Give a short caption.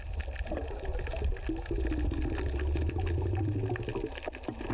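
Underwater water noise.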